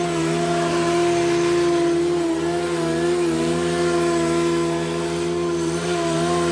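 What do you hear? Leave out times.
Zero-turn lawn mower engine running at a steady cutting speed, its pitch dipping slightly now and then as it works.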